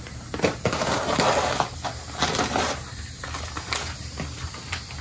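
Scissors cutting into the thin plastic wrap of a vacuum-sealed foam cushion: plastic crinkling with scattered small clicks and snips, busiest in the first two seconds.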